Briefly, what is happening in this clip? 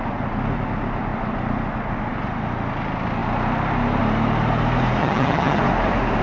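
Benelli Leoncino 500 parallel-twin engine running at low speed in heavy traffic, over steady wind and tyre noise.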